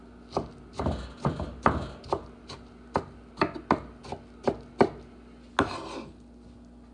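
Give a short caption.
Chef's knife chopping pumpkin on a wooden cutting board.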